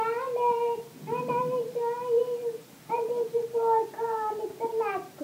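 A young girl singing unaccompanied, holding several long, steady notes with short breaths between them.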